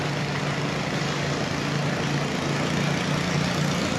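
Industrial water pump with a 3.0 motor running steadily, with a gush of muddy water pouring from its 114 mm discharge pipe and splashing onto the water.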